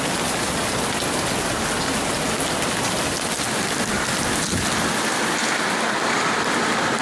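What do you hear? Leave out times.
Steady hiss of rain falling on wet streets.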